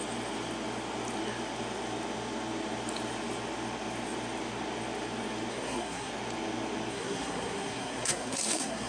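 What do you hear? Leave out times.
Scattered small metal clicks and scrapes as a brass pin tumbler lock cylinder is taken apart by hand with a tool, its plug being worked out of the housing, over a steady low hum.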